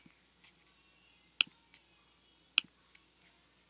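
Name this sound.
computer mouse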